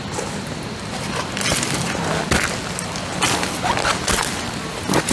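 Footsteps crunching through dry leaf litter and twigs on a forest floor, starting about a second in, with irregular crackles and a few sharp snaps, the loudest about two and four seconds in.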